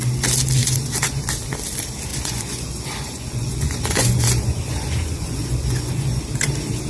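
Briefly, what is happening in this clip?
A knife cutting the backstrap away along the spine of a skinned whitetail deer carcass: faint tearing of meat and membrane and a few sharp clicks, over a steady low hum.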